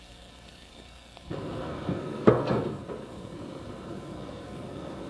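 A wooden door being opened or shut: one sharp knock of the door or latch about two seconds in, followed by a few lighter clicks, over a low hiss.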